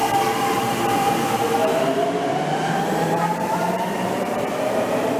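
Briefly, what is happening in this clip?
Electric subway train pulling out of the station, its traction motors whining in several tones that climb slowly in pitch as it picks up speed, over the rumble of wheels on rail.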